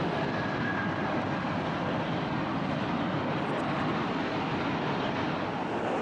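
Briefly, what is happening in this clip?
Bombardier CRJ regional jet landing: loud, steady rushing roar of its turbofan engines and airflow.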